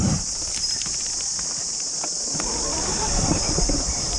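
Steady high-pitched drone of insects over the uneven low rumble and knocking of an electric off-road motorcycle rolling over a rough, rocky dirt trail, with scattered clicks of stones and twigs. The rumble grows busier in the second half.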